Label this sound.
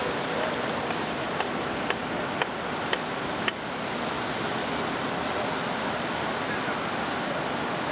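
jet engine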